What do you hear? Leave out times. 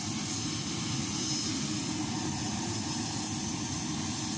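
Steady aircraft engine noise from the airliner being boarded: a low rumble with a faint high whine.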